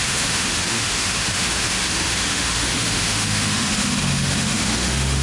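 Steady hiss of light rain falling on pavement. A low hum with several pitches comes in about halfway through and grows louder toward the end.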